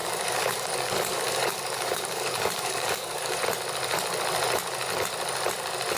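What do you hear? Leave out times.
Small horizontal hit-and-miss model gasoline engine running.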